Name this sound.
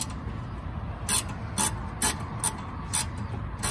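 ratchet wrench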